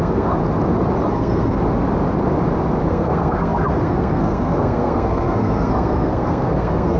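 Steady low background rumble of outdoor ambient noise, with a brief faint call, like a bird's, about three and a half seconds in.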